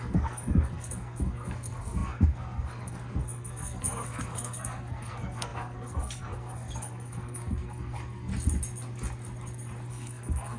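Several Irish Setters playing rough together: irregular scuffling and thumps of bodies and paws on carpet, with small dog vocal noises mixed in. A steady low hum runs underneath.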